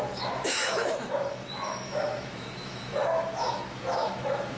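Dogs barking repeatedly in shelter kennels, in short bursts, over a steady low hum.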